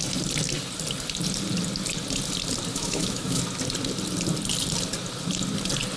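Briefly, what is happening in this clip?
Kitchen faucet running into a stainless steel sink while purple kale leaves are rinsed under the stream. It is a steady rush of water broken by frequent small splashes and patters as the leaves move through it.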